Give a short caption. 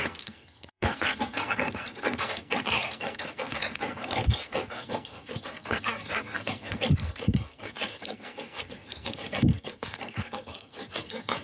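Golden retriever panting hard and fast, with a few sharp knocks now and then.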